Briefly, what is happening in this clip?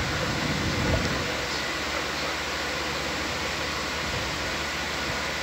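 Steady hiss and hum of control-room ventilation fans running at full speed, broken by a few brief faint knocks and a short snatch of a voice.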